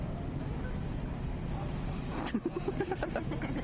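A loud, steady low rumble, with voices and laughter breaking in over the last second and a half.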